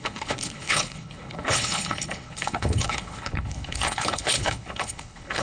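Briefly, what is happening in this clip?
A bunch of keys jangling and clinking in a string of short bursts, with sharp clicks, as a lock is worked open.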